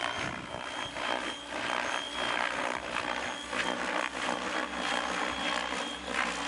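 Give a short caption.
Electric Mikado Logo 600 XL model helicopter in flight.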